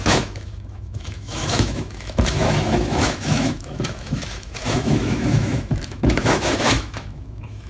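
Paper packing material being pulled out of a cardboard shipping box, rustling and crinkling with tearing sounds in irregular bursts.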